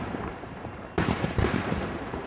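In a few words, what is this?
fireworks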